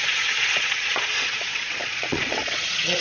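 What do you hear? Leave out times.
Hot grease sizzling steadily in a frying pan on the stove, with scattered clicks and scrapes of a metal spoon stirring in a pot.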